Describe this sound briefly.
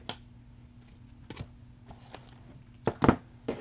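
Trading cards and card boxes being handled on a tabletop over a faint low hum: a few light taps early on.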